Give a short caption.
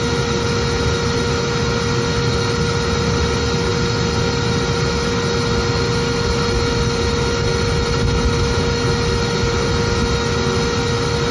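Bee vacuum running steadily, a motor drone with a steady whine, its hose held at the opening of an electrical box to suck up bees as they come out.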